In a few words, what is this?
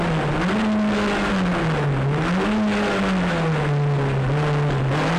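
car engine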